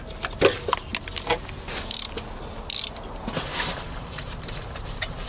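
Clicks, knocks and scraping of a spark plug socket wrench, with two short rasping bursts about one and a half and two and a half seconds in, as old spark plugs are loosened and unscrewed from the engine.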